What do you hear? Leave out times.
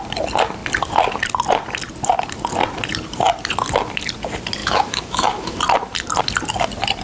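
Close-miked chewing of raw spoon worm (gaebul), a steady run of rapid, sharp clicks as the firm flesh is bitten and chewed.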